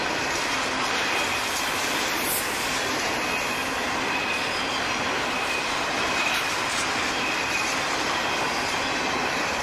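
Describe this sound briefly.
Long rake of freight hopper wagons rolling past at speed: a steady wheel-on-rail rumble, with a thin, steady high-pitched tone over it.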